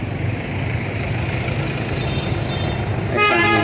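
Steady outdoor background noise, then a vehicle horn sounds once for about half a second near the end.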